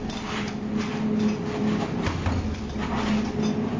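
Gloved punches landing on a heavy punching bag: irregular slaps and thuds at no steady rhythm, over a steady low hum.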